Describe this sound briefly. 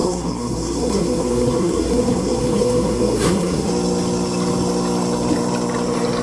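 COSTWAY portable countertop dishwasher starting its wash cycle: its pump kicks in suddenly with a loud hum and a rush of water.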